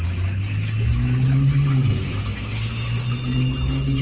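Home aquarium's water running steadily, with a low hum underneath, typical of the tank's filter. A single sharp click comes right at the start.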